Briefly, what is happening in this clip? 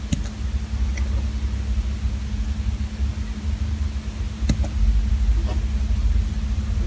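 Busy clattering and scrabbling of several dogs rushing to their food bowls across a hard floor.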